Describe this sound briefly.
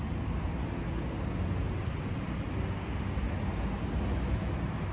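Steady road traffic.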